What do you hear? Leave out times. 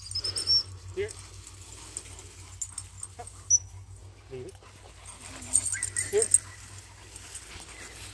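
Outdoor sounds of a puppy and people moving through tall grass, with scattered faint clicks and short chirps.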